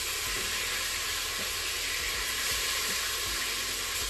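Chicken thighs sizzling steadily as they sear in the oiled inner pot of a Crockpot Express multi-cooker on brown/sauté, with a few light knocks of tongs turning the pieces.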